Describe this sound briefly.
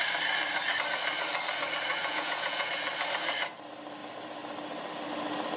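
Belt sander running with a steel washer held against the belt to grind a flat on its edge.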